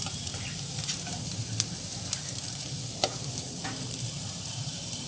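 A few separate light clicks and scrapes of a utensil and plate against a nonstick kadai as cooked upma is served out, over a steady low background noise.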